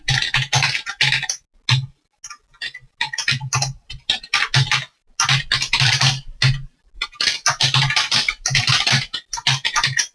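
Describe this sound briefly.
Computer keyboard typing in runs of rapid keystrokes, with brief pauses between the runs.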